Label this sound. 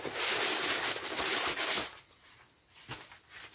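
stuff sack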